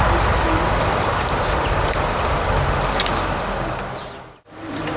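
Outdoor background ambience: a steady low rumble and hiss with a few brief, high chirps from small birds. Near the end the sound fades out to silence and comes back, followed by one short falling chirp.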